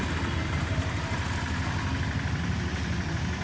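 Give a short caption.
A vehicle engine running steadily at idle, a continuous low drone with an even pulse.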